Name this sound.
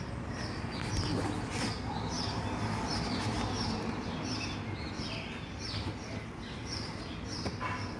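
cardboard box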